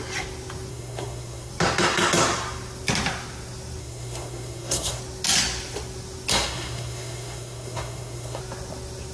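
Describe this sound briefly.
Kitchen clatter: scattered knocks and clicks of a spatula, frying pan and seasoning bottles being handled.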